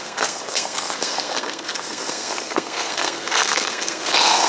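Footsteps through woodland undergrowth: irregular crunches and snaps of leaves and twigs, with a longer rustle of brushed foliage near the end.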